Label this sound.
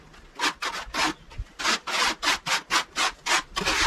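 rake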